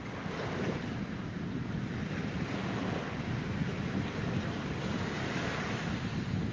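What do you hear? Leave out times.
Small sea waves breaking and washing up on a sandy shore.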